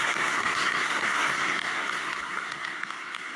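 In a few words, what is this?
audience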